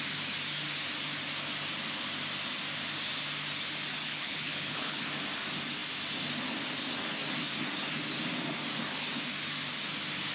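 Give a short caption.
Self-serve car wash pressure wand spraying a steady high-pressure jet of water onto a pickup truck's hood and body, a continuous hiss and spatter of water on sheet metal with a steady low hum underneath.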